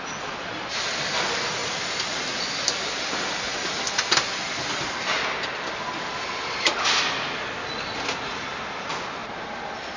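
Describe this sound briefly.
Automated engine-machining line running.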